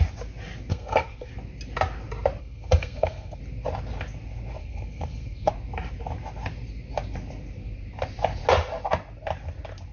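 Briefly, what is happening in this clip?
Metal table knives clicking and scraping against the hard plastic casing of a cordless-vacuum battery pack as its seam is pried open.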